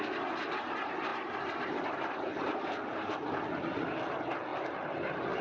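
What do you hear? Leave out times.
NF-5 fighter jet's twin J85 turbojets in a display pass: a loud, steady rush of jet noise.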